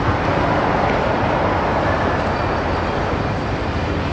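Steady outdoor city ambience: an even rumble of distant traffic with no single event standing out.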